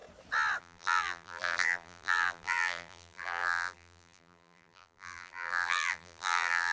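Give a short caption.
A flock of house crows cawing, many short harsh calls overlapping in quick succession.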